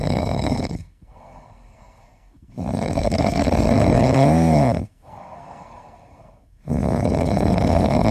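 Cat snoring in its sleep: three long snores about four seconds apart. The middle one is the loudest, with a wavering pitched tone in it.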